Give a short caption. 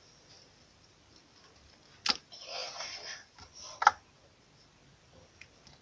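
Slime being stretched and pulled up off a table by hand.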